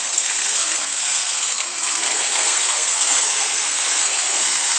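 Water splashing from a swimmer's backstroke: steady kicking and arm strokes churning the water, a little louder from about two seconds in.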